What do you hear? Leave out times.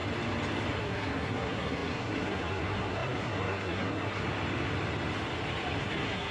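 Eastern & Oriental Express passenger coaches rolling slowly past, a steady running noise of steel wheels on rail with a light clatter over the rail joints.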